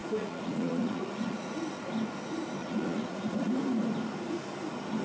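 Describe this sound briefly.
Laser cutter's gantry stepper motors whirring as the head darts to and fro across the sheet.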